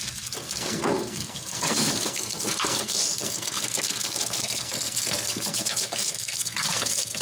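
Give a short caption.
Water splashing and trickling as wet nets and a catch of shrimp and fish are handled in shallow water, with irregular small splashes and drips throughout and a few louder splashes.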